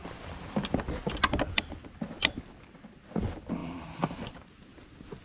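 Irregular footsteps, scuffs and knocks of someone going down steps onto a grass bank, with clothing rustle.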